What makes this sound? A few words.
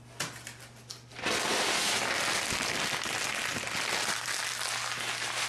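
paper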